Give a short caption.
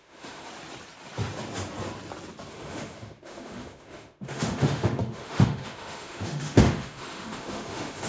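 Groceries being handled and put away: rustling of bags and packaging with a series of knocks and thuds.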